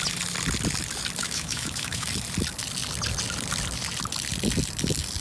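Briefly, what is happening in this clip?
Water pouring in a thin, steady stream from the mouth of a gourd canteen and splattering onto grass.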